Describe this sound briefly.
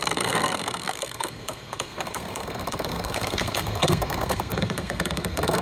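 Giant bamboo culms swaying in the wind, creaking and clacking against each other over a steady rustle of leaves. A drawn-out creak opens it.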